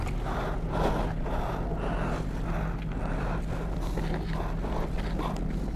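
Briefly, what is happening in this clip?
A steady low machine hum with irregular rustling and light knocks over it.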